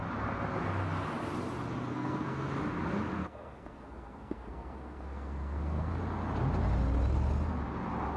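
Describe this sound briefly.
Mercedes-Benz SLR McLaren's supercharged V8 accelerating hard, its pitch climbing in repeated runs as it goes up through the gears.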